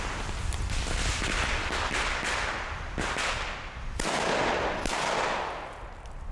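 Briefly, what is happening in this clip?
Two FireEvent D firecrackers going off.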